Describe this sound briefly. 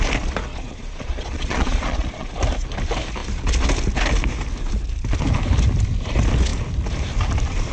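Downhill mountain bike descending a dirt trail at speed, heard from a camera on the bike: wind buffeting the microphone with a steady rumble, tyres on the dirt, and the bike clattering over bumps and roots.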